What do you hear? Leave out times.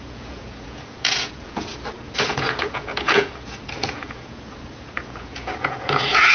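Model-train packaging being handled.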